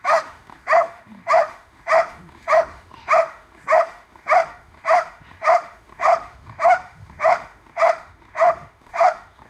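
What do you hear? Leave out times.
A dog barking steadily at a helper in the blind during the IPO hold-and-bark exercise.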